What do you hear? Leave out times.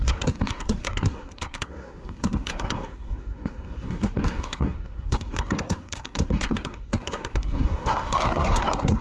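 Pump paintball markers firing during play.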